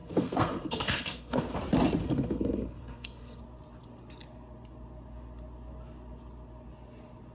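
Handling noise as small makeup items are picked up and moved about: rustling and several sharp knocks for about three seconds. After that only a faint steady hum with an occasional tiny click.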